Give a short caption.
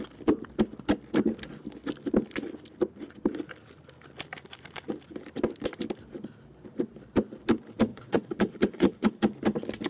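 A large batch of mixed slime being kneaded, folded and pressed by hands, giving rapid crisp popping and clicking as trapped air pockets are squeezed out.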